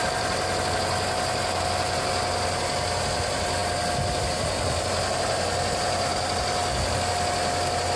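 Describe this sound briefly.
Subaru kei car engine idling in the open engine bay.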